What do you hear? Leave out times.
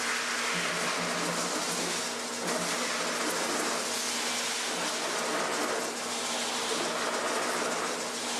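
Shibaura floor-type horizontal boring mill running.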